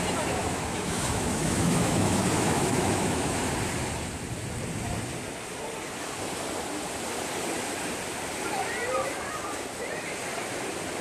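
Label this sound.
ocean waves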